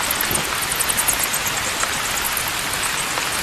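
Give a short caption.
Steady rain.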